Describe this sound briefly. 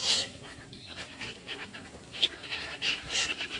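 A crowd of gulls and ducks calling continuously over food thrown onto the water, with splashing and wing flaps as they jostle for it.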